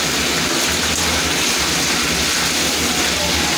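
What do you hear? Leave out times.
Pasta in red sauce sizzling steadily in a frying pan on a gas stove as it is stirred.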